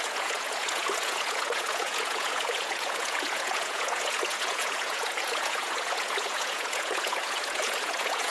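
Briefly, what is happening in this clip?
Steady trickling and bubbling of water circulating in a glass-bowl nano reef aquarium, with many tiny bubble pops.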